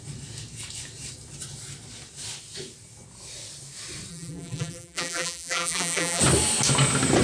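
Passenger train slowing into a station, heard from inside the coach: a faint low rumble with light clicks that dies away. About five and a half seconds in, a sudden loud rushing noise with sharp knocks starts and takes over.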